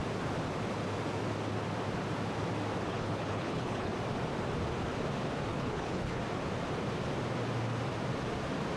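Steady, even rushing noise with no change in level, with a faint low hum coming and going.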